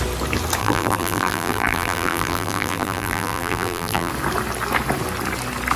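Fish deep-frying in hot oil: a steady bubbling sizzle with many irregular sharp crackles and pops, one loud pop a little over one and a half seconds in.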